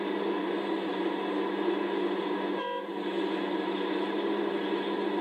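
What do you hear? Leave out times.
Komatsu PC650-5 excavator's diesel engine running steadily under load while the bucket digs, a constant drone with several steady tones.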